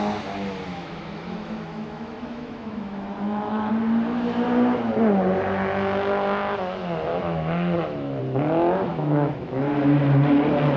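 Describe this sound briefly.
Small hatchback hillclimb race cars, among them Peugeot 205s, driven hard one after another: engines revving up and dropping back with gear changes and braking, quieter gaps between cars. Tyres hiss through standing water.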